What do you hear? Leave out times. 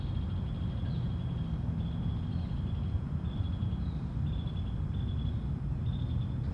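Early-morning outdoor ambience.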